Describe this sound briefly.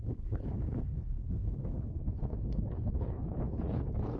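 Wind buffeting a GoPro action camera's microphone: a continuous low rumble that rises and falls unevenly.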